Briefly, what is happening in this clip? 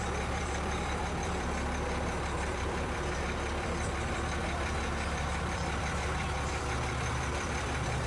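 2001 International 4700 truck's engine idling steadily.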